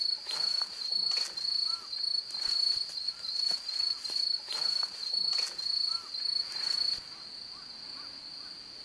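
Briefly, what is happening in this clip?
Insects chirping in a high, rapid pulsing rhythm, with scattered light rustles and ticks.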